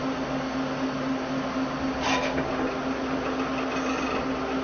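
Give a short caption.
Citizen K16 CNC lathe machining a brass part: a steady running hum with a few sharp clicks.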